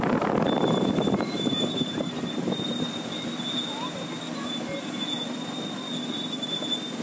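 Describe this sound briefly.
Miniature railway train running along its narrow-gauge track, heard from aboard.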